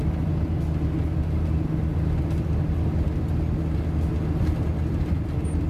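Steady engine and tyre drone heard from inside a vehicle driving along a highway, a constant low hum without changes.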